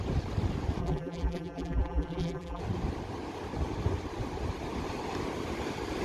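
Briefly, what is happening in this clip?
Ocean surf breaking and foam washing up the shore as a continuous rush, with wind rumbling on the microphone.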